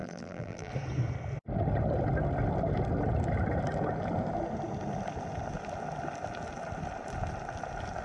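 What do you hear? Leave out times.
Muffled underwater sound: a steady low rush of water with gurgling swells and a few sharp clicks.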